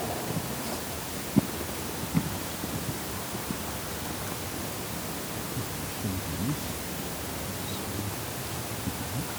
France, Calce, waiting for the Eagle Owl - Waiting for the Eagle Owl
With a group of bird watchers at nightfall, waiting for the eagle owl to hoot.